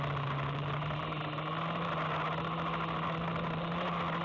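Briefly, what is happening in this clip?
Go-kart engine heard from on board while lapping.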